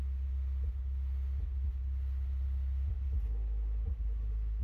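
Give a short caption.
A Kicker Comp C car subwoofer playing very deep, loud bass.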